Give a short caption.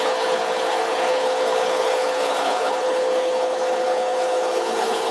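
Electroacoustic sound sculpture of plastic pipe and a rubber membrane worked by servo-driven pinch rollers, sounding a loud, steady drone: one held mid-range pitch with many overtones and a slight wavering buzz.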